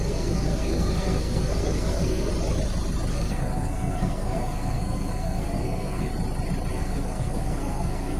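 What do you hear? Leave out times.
Wind buffeting the phone's microphone outdoors, a steady low rumble.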